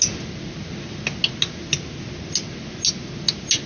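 A string of about nine short, sharp clicks at a computer, unevenly spaced, with quiet between them.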